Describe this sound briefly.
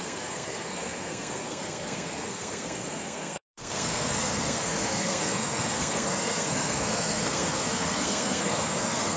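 River water rushing over small rocky cascades into shallow pools.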